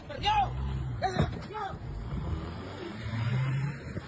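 A Ford sedan's engine revving as the car speeds away, swelling twice and loudest near the end, with people shouting over it in the first couple of seconds.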